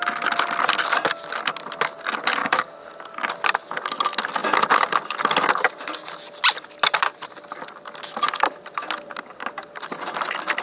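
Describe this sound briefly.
Hands working on heater parts in a cramped metal compartment: scattered clicks, knocks and rattles with bouts of rustling as the cover, hoses and ducting are pulled loose, over a faint steady hum.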